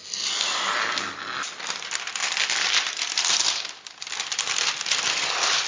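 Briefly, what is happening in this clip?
A TV's cardboard box and its packing being handled and pulled apart: scraping, crinkling and crackling in several long noisy stretches.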